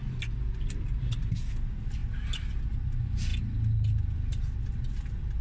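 Steady low rumble of street traffic heard from inside a car cabin, swelling briefly about three and a half seconds in as a motorcycle passes close by. Scattered small clicks sound over it.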